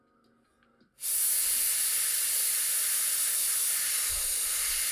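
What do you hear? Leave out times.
Airbrush spraying thinned paint in bursts of air hiss that start and stop sharply.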